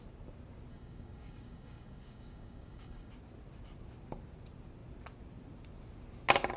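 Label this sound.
room noise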